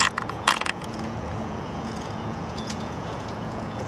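Steady outdoor background rumble with a faint low hum. Two short, sharp sounds come about a quarter and three quarters of a second in.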